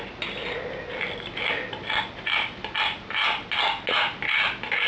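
Ground coffee being scraped out of a stone mortar into a glass French press: a run of short scraping strokes, about two a second, starting a little over a second in.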